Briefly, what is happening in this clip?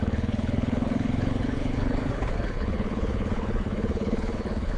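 Dual-sport motorcycle engine running steadily while riding.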